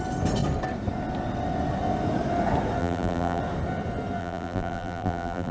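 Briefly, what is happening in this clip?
Osaka streetcars running on street track: a tram's wheels click sharply over the rail joints and crossings as it passes close. A steady high tone sounds under most of it.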